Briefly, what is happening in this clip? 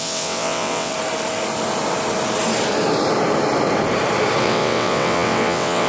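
Shark vacuum cleaner running with its hose nozzle sucking up fine dust and wood shavings from carpet: a steady motor whine over a rushing air noise that rises and falls slightly as the nozzle works the pile.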